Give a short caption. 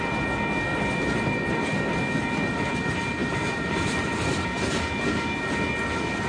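Freight cars rolling past at trackside.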